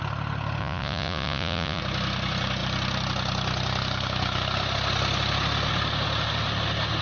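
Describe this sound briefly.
Mahindra 275 Bhoomiputra tractor's three-cylinder diesel engine running steadily as it works a cultivator through wet mud on iron cage wheels.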